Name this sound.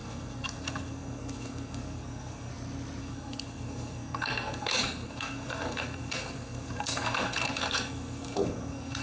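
nut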